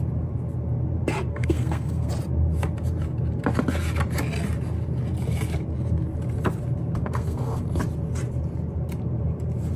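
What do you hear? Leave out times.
Paper and card from a K-pop album's contents being handled by hand.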